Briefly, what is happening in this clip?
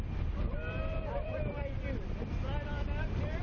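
Loud, steady rush of slipstream wind and engine noise through the open door of a small jump plane in flight, with voices raised over it and partly buried beneath it.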